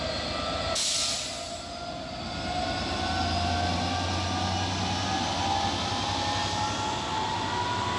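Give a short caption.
Class 67 diesel locomotive hauling an InterCity 225 Mark 4 set away on a Class 91 drag.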